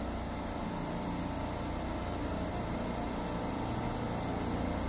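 Steady machinery drone of a running supermarket refrigeration compressor rack: a constant low hum under an even hiss.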